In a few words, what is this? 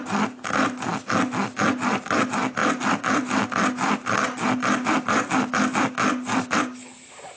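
tire rasp tool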